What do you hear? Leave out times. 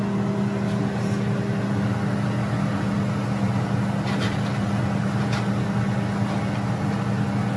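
Steady machine hum under the hiss of salmon and bell pepper simmering in coconut milk in a grill pan.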